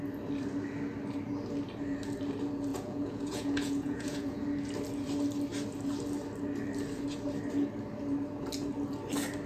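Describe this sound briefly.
Close-miked eating sounds: chewing of rice and fish curry eaten by hand, with irregular wet smacks, clicks and squishes of mouth and fingers. Under them runs a steady low hum.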